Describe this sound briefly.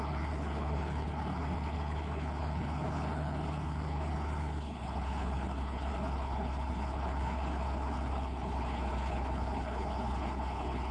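Caterpillar 140G motor grader's six-cylinder diesel engine running steadily as the grader drives and turns on gravel.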